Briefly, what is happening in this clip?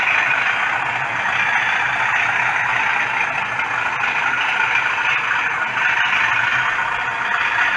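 OO-gauge model trains running on the layout track: a steady rattle and clatter of wheels over the rails, with a motor whir.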